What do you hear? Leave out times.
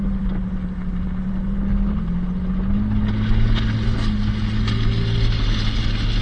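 Mitsubishi Pajero four-wheel drive running along a rough gravel track, heard from inside the cab.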